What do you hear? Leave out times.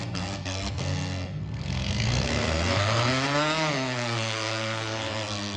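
Demolition derby car engines revving hard and dropping back in repeated surges, with clattering from the cars.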